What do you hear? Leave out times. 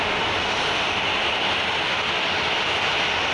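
Boeing 787-8's twin jet engines running at low taxi thrust: a steady, continuous jet noise dominated by a high hiss.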